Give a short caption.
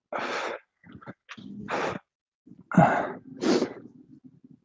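A man breathing hard from exertion during resistance-band rows.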